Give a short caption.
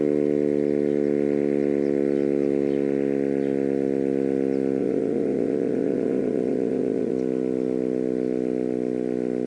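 Sentry 3V8 electromechanical outdoor warning siren winding down, its tone sliding slowly and steadily lower in pitch as it grows fainter.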